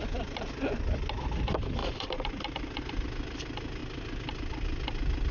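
An Isuzu D-Max pickup truck's engine idling steadily, with scattered sharp clicks over it.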